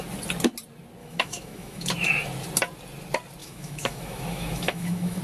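Chopsticks stirring noodles in a stainless steel pot of cold soy milk broth: a soft wet churning, with light clicks of the sticks against the pot every second or so, the sharpest about half a second in.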